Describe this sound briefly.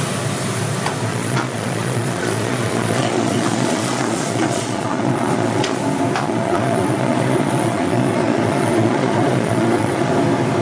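Steady rumble and hum of a lit commercial gas burner under a pan of simmering curry.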